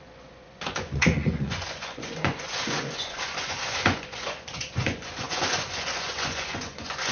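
Plastic packaging crinkling and rustling as it is handled, with many small clicks and knocks, starting about half a second in.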